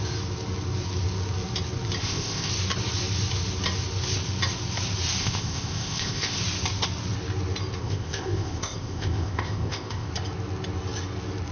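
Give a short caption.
Fried rice sizzling on a steel teppanyaki griddle while two metal spatulas chop, scrape and clack against the hot plate in quick, irregular strikes. A steady low hum runs underneath.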